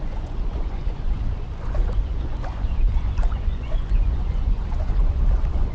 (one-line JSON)
{"title": "Unnamed Road, Weisweil, Deutschland - Plätschern am Rhein", "date": "2019-05-08 10:31:00", "description": "Sanftes Plätschern des Rhein.", "latitude": "48.22", "longitude": "7.66", "altitude": "164", "timezone": "Europe/Berlin"}